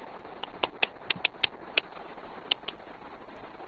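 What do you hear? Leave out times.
Stylus tip tapping and clicking on a tablet's glass screen during handwriting.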